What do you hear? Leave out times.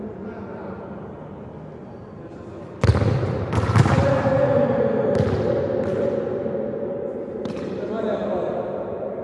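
A football being kicked and bouncing on a hard indoor futsal court, heard as clusters of sharp thumps that echo around the hall.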